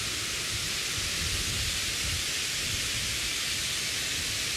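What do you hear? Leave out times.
Designed ambient noise: a steady high hiss over a low, rumbling undertone.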